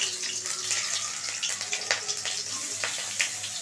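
Chopped green chillies and nigella seeds sizzling in hot mustard oil in a wok: a steady hiss with scattered crackles and pops.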